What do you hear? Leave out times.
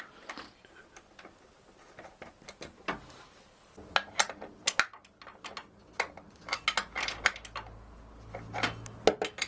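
Metal clinks and clicks of a socket wrench and nuts as the valve covers are bolted back onto a marine diesel engine, in irregular clusters of sharp taps.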